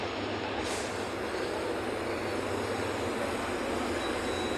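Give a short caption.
Steady drone of a bus at cruising speed, engine and tyre-on-road noise, heard from inside the cabin.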